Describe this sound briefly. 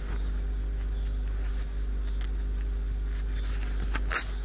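Footsteps and light rustling of someone walking along a garden path, over a steady low rumble.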